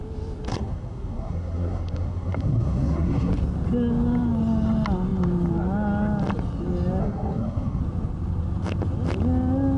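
Inside a moving tour coach: a steady low rumble from the engine and road, with passengers talking indistinctly in the background from about two and a half seconds in and a sharp click about half a second in.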